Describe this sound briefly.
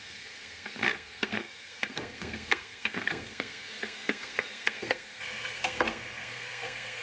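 Chopped onions, carrots and celery sizzling in a stainless steel stockpot as the vegetables are tipped in and stirred with wooden utensils.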